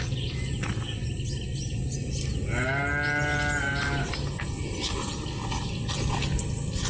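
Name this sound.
sheep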